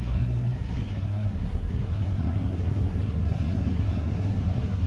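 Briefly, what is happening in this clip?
City bus running, heard from inside the passenger cabin: a steady low engine and road rumble.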